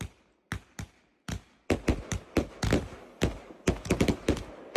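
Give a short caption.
Firework cake (multi-shot battery) firing shot after shot in rapid volleys, with crackling bursts.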